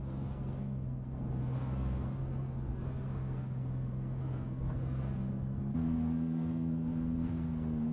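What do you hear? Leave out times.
Sea-Doo FishPro Sport 170 personal watercraft's Rotax three-cylinder engine running at trolling pace.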